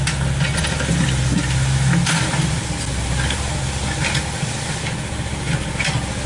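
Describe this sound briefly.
CAT 307E2 mini excavator's diesel engine running steadily while it works, with scattered sharp clanks and knocks over the top.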